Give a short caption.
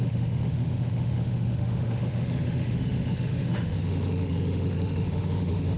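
Chevrolet Monte Carlo engine idling loudly with a steady, deep note.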